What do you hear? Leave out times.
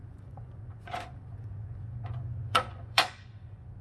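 Mostly aluminium Hilti REDIPAK folding hand truck being folded up. Five sharp metal clacks as the frame sections and wheels knock and lock into place; the first is the loudest.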